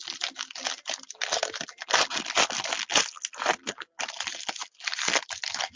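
Foil trading-card pack wrapper being torn open and crinkled by hand: a continuous run of irregular, crackly rustling.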